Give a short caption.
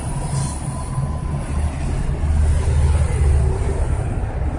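City road traffic.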